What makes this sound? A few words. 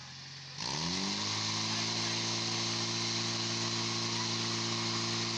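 fire pump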